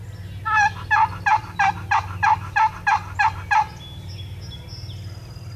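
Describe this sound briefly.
Turkey yelping.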